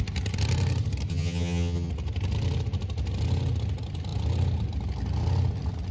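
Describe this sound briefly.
Engines of custom hot-rod trucks running on a street: a steady, loud, deep rumble.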